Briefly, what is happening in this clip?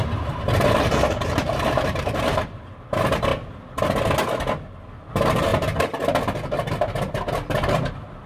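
M4 Sherman tank engine cold starting.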